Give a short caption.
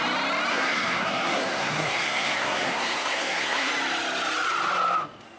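A Dodge Charger's engine revving hard with tyres squealing in a burnout. After a sudden cut, a lifted Dodge Ram pickup's engine revs up as it spins its tyres on the wet street and pulls away. Crowd voices run underneath.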